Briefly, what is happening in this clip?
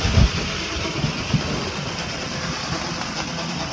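Hornby model train set locomotive running around its track: a steady whirring rattle from the motor and wheels, a very noisy runner.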